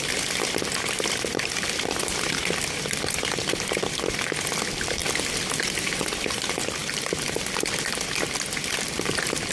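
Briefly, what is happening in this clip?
Steady rain, with many separate drops striking nearby at irregular moments over a continuous hiss.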